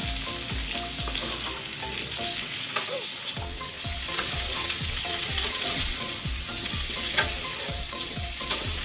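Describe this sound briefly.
Pork, squash and string beans sizzling steadily in a frying pan as they are stirred with a metal spoon, with scattered sharp clinks of the spoon against the pan.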